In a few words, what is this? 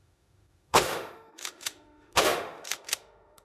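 shotgun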